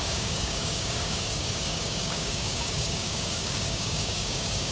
Tamsui River, New Taipei City - Sitting on the river bank
Sitting on the river bank, Cicadas cry, The sound of the river
Zoom H2n MS+XY
New Taipei City, Taiwan, 18 July 2015, 06:39